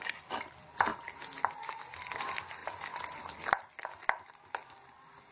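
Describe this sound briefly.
Spatula stirring thick semolina-and-curd idli batter in a glass bowl, with irregular scrapes and taps against the glass.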